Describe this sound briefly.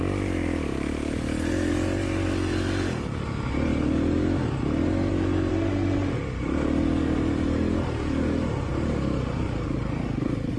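Dirt bike engine running on a trail ride, its pitch rising and falling as the throttle opens and closes.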